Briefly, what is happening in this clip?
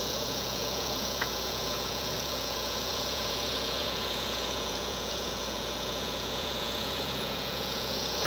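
JCB 3DX backhoe loader's diesel engine running steadily while the backhoe digs, with a few sharp knocks.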